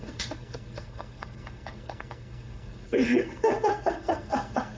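A man laughing: after a few faint clicks, a burst of laughter starts about three seconds in and runs on as a quick series of short "ha" pulses, about four or five a second.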